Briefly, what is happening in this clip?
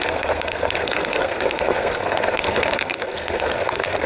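Water rushing steadily past a sailing windsurf board, heard muffled through a board-mounted GoPro housing.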